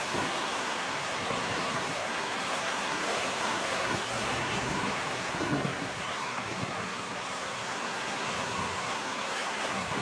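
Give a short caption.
Ocean surf: waves breaking and washing in a steady rush.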